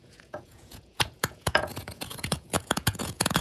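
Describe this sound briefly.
A run of sharp clicks and knocks.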